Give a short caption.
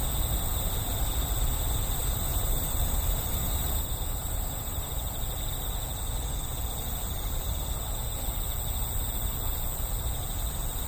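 Steady, unbroken high insect trilling in the night, over a low rumble.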